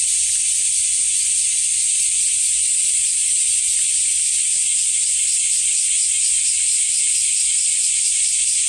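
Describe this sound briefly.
Steady high-pitched chorus of summer insects, an unbroken hiss with a fine rapid pulse to it.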